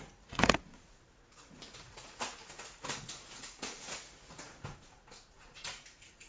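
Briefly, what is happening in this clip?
Hands opening a sealed box of hockey cards and pulling out the packs: plastic wrap crinkling, packs rustling and cardboard tapping in irregular bursts.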